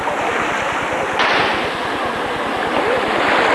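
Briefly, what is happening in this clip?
Small sea waves washing on a sandy shore, the surf noise swelling and easing, with wind buffeting the microphone.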